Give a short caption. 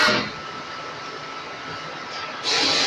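Rotary pulp-moulding egg tray machine running with a steady hum and a faint whine.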